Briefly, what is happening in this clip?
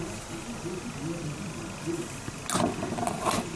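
A few small clicks and taps from fingers handling a small plastic model-kit part, over quiet room tone.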